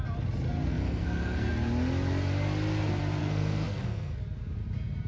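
ATV engine revving hard under load as the quad pushes through deep mud, its pitch climbing for about three seconds, then dropping off suddenly as the throttle comes off.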